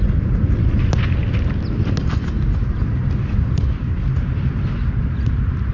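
Three sharp impacts of a football, spread over about three seconds, over a steady low rumble.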